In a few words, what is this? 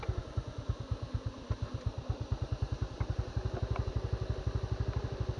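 motorcycle engine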